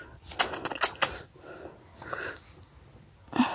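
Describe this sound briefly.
Handling noise from a phone being moved about.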